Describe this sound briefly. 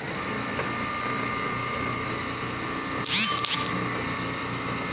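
Richpeace large-format CNC sewing machine stitching a quilted panel.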